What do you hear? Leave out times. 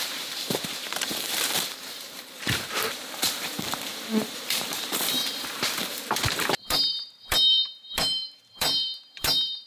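Machete chopping a wooden pole.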